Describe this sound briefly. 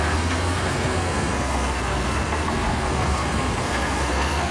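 Heavy diesel earthmoving machinery running hard, a deep engine note that swells and eases repeatedly as the machines work under load.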